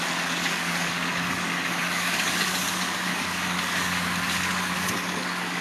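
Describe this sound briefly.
Kubota DC60 rice combine harvester running at working speed as it cuts rice: a steady diesel engine drone with a constant hiss over it.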